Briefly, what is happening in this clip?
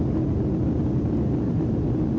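Steady, deep cabin noise inside a Boeing 737-700: the CFM56-7B turbofans and the airflow over the fuselage, heard as an unchanging low rush.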